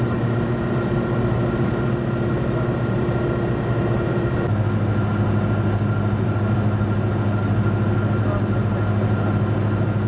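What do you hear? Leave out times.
Robin DR400 light aircraft's piston engine and propeller droning steadily in cruise, heard inside the cockpit.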